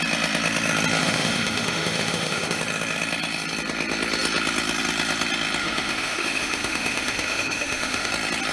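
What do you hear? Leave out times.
Stihl MS 880 chainsaw, a large two-stroke, running at full throttle under load as it mills along an oak log in a chainsaw mill.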